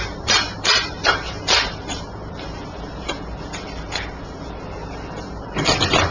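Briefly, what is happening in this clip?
A deck of tarot cards being shuffled and handled by hand.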